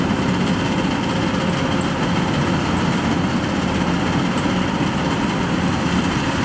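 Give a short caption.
Kubota DC-105X crawler combine harvester running steadily as it cuts rice, its diesel engine and threshing machinery giving an unbroken drone.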